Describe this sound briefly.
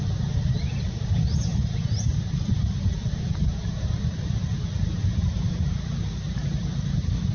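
Outdoor forest ambience: a steady high-pitched insect drone.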